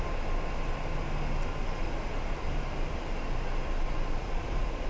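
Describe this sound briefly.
Metro train running, heard from inside the carriage: a steady rumble and rush.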